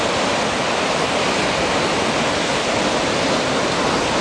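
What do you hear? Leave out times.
Ocean surf breaking and washing up a sandy beach: a steady, loud rush of waves.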